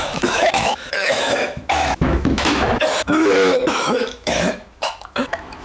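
A young man coughing and gagging in a rapid string of harsh, sudden bursts, with short throaty voiced retches mixed in, in disgust at the taste of a flame-roasted chouriço.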